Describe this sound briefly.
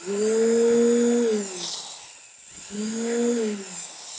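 Small engine-driven machine running in surges.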